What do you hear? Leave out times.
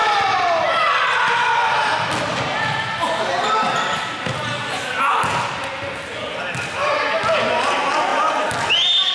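Many students' voices talking and calling out in an echoing sports hall, with a ball bouncing and thudding on the court floor.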